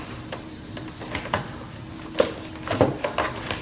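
Scissors snipping at the thin plastic window of a toy box: several faint, short snips at irregular intervals.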